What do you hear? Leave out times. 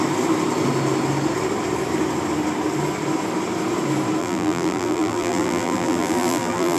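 Cordless electric hair clipper running with a steady buzz as it cuts through hair, its pitch wavering slightly as the blades meet the hair.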